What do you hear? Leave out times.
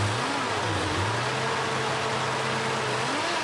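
The 1966 Ford Mustang's 302 Windsor small-block V8 runs through its dual exhaust and is blipped through several revs.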